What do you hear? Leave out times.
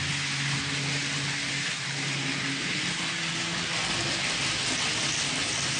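Model trains running on a layout: a steady rushing hiss of small wheels on the track with a low motor hum underneath.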